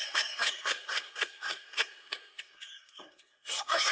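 High-pitched giggling laughter in quick, rapid bursts, about five a second, that trail off about three seconds in, then break out again loudly near the end.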